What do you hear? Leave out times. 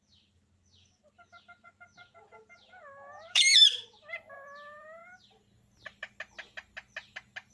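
Rose-ringed parakeets calling.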